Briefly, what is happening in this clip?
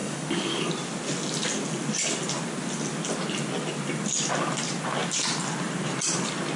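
Close-up eating sounds of a person eating spicy instant noodles with chopsticks: wet mouth clicks and smacks at irregular intervals.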